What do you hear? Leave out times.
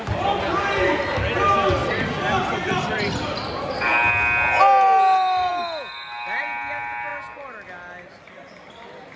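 Basketball game in an echoing gym: the ball dribbling and sneakers squeaking on the hardwood court under crowd chatter.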